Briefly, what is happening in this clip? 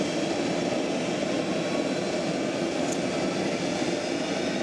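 Boeing 737-200 running on the ground with a loud, steady jet roar.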